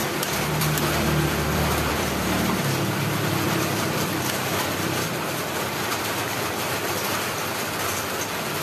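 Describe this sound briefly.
A thick kalamay mixture being stirred in a wide metal wok over a gas burner: a spoon scraping and working the sticky mixture over a steady hiss.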